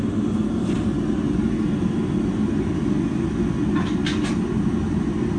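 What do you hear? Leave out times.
A forge running with a steady low rushing noise, with a few sharp clicks on top.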